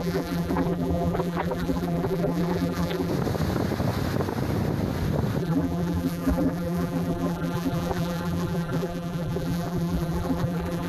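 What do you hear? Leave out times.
Sea surf breaking and washing up a sandy beach, a steady rush of waves, with wind buffeting the microphone.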